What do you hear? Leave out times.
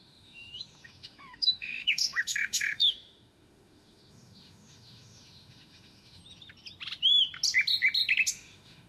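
A songbird singing.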